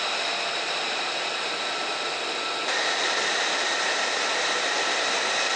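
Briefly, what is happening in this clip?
F-35A Lightning II's F135 turbofan jet engine running at taxi power: a steady high-pitched whine over a rushing roar.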